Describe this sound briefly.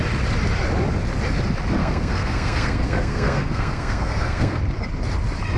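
Heavy wind noise on a mountain biker's action camera microphone, with the tyres hissing and skidding through slushy snow at speed. Occasional sharp knocks from the bike jolting over ruts.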